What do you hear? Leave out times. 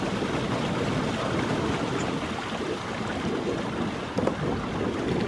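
Wind buffeting the microphone in a steady rushing noise.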